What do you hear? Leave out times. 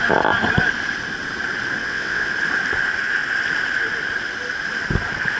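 Small surf waves washing in over sand and around wading legs, with a steady high whine throughout.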